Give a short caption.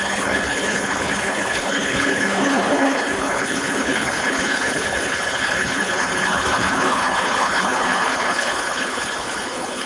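Green mini Bengal flare burning with a steady hiss, over a faint low rumble like distant traffic.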